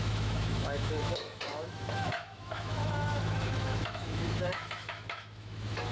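Food sizzling in a pan over a commercial gas range, a steady hiss with a low hum underneath that drops away about four and a half seconds in. Metal spoons clank several times against steel pans and spice containers as the cook stirs and scoops masala.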